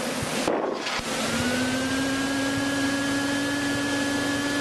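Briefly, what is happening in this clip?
Cessna 172 cockpit noise while taxiing.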